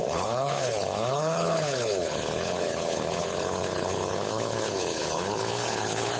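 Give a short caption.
An engine revved up and down over and over.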